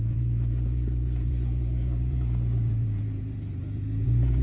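Off-road vehicle engine running at low trail speed. It eases off briefly about three and a half seconds in, then picks up again, louder, just after four seconds.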